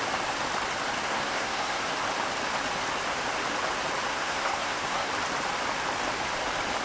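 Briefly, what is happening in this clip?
Shallow rocky creek trickling over a small cascade between boulders: a steady, even rush of water.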